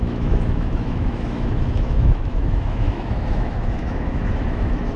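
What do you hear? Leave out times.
Steady highway traffic noise with a low rumble.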